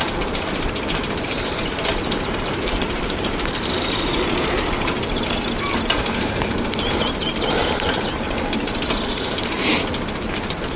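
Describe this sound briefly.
Street sound while riding a bicycle.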